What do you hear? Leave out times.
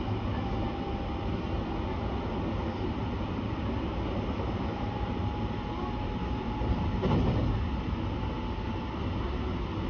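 Electric train running at speed, heard from inside the carriage: a steady rumble of wheels on rail with a faint motor whine that slowly rises in pitch as it accelerates, and a couple of sharp clicks.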